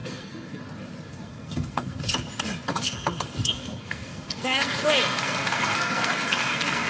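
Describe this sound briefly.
Table tennis rally.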